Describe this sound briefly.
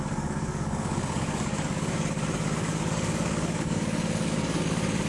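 Engine of a karakat, a homemade all-terrain vehicle on huge low-pressure tyres, running steadily as it drives along.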